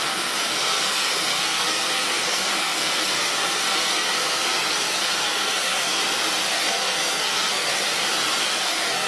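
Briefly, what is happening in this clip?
Blow dryer running steadily, blowing on a canvas to dry thick wet paint.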